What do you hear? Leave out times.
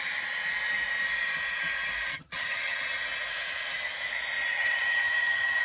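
Bachmann Class 57 model diesel locomotive's sound unit playing a steady diesel engine sound.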